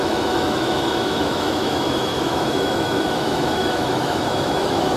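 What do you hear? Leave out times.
Over-40-year-old Kung Hsing blown-film plastic extrusion line running.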